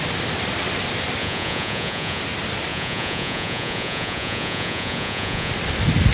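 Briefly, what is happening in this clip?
Hurricane rain and wind: a steady, even hiss of rain.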